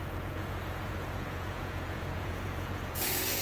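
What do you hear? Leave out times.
Steady low hum of a ship's running machinery.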